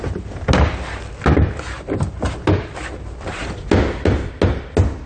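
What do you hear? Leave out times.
Hands pressing a 2020 Honda CR-V's rubber weather stripping back over its plastic cargo-area trim panels: a string of irregular sharp knocks and snaps as the trim is pushed into place, with a short rubbing sound late on.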